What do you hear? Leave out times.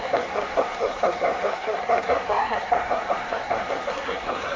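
Garden-railway model of an HSB 2-10-2T steam tank locomotive chuffing as it pulls its train away.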